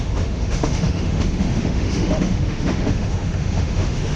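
Nilgiri Mountain Railway toy train running along metre-gauge track: a steady loud rumble with irregular wheel clicks over the rails.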